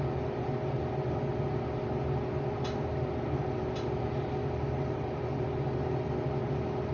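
A steady machine hum with a constant held tone, and two faint clicks about three and four seconds in.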